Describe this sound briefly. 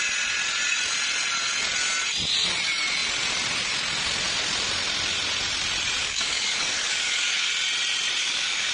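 Angle grinder running steadily under load, its disc grinding a weld bead down flush on thin steel square tube: a continuous grinding hiss with a wavering motor whine over it.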